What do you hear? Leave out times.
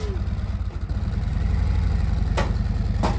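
Harley-Davidson touring motorcycle's V-twin engine running and being throttled up as the bike is ridden up a loading ramp into a pickup bed.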